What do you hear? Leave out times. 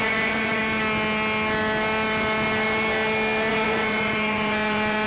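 Model airplane's motor and propeller heard from the onboard camera, a loud steady whine. Its pitch shifts a little several times, dips and wavers.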